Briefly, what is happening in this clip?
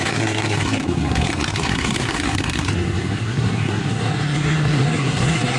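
The Cheviac's carbureted car engine running with a steady drone.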